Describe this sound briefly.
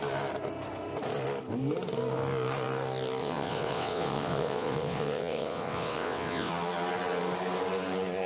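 Motorcycle engine running hard as it laps the vertical wooden wall of a well-of-death drum. Its pitch swings up and down in a steady rhythm with each circuit.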